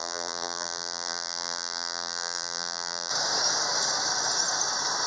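Main battle tank driving across a grass field: a steady high-pitched squeal and hiss from its tracks and running gear, with engine and track noise underneath.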